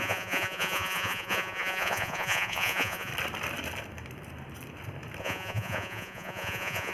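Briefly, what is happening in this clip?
Thin plastic bag of rangoli powder crinkling as it is handled and emptied into a plastic tub.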